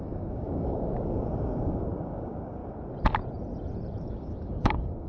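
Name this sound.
surf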